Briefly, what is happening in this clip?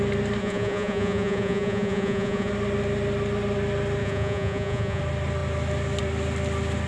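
Steady machine hum, several even tones held over a low noise, with a few faint clicks.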